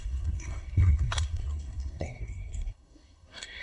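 Low rumbling noise on the phone's microphone as it is handled, with a few light clicks and faint thin high tones. It cuts off to dead silence about three seconds in.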